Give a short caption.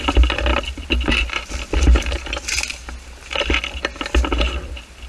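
Handling noise from a gun-mounted action camera as the airsoft rifle is carried through brush: irregular bursts of rumbling bumps and leaves rustling against it, with a few sharp knocks.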